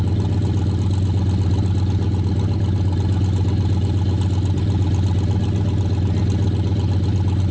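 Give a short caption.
Chevrolet Malibu coupe's engine running loudly.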